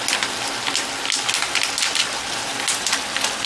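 Pork in soy sauce and vinegar sizzling in a pot on an electric hot plate: irregular sharp crackles and pops, a few a second, over a steady hiss.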